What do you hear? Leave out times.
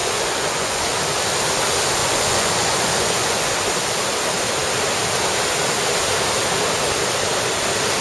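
Steady rush of a fast tidal current swirling in whirlpools and breaking into white water.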